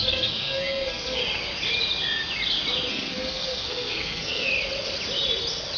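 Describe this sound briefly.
Outdoor ambience of many birds chirping and twittering continuously, over a thin steady high insect-like tone.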